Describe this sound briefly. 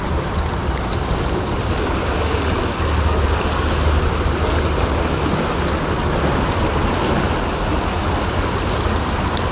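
Steady rush of a fast-flowing river running over rocks.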